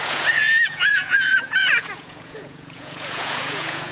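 A young child's high-pitched squeals, four in quick succession over about two seconds, each held on one pitch and dropping at the end.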